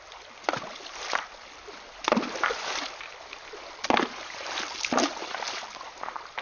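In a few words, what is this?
water splash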